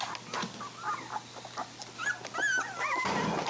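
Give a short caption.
Three-week-old American Bulldog puppies crying in short, high-pitched calls that bend up and down.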